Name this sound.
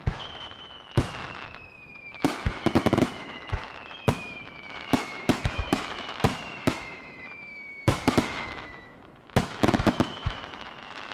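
fireworks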